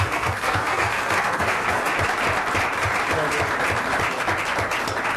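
A roomful of people applauding steadily, a dense patter of many hands clapping at once, greeting a police officer's completed oath of office.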